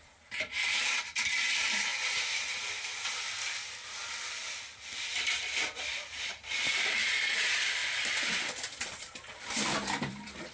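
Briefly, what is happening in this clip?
Repeated rough scraping and rubbing strokes over a hard surface.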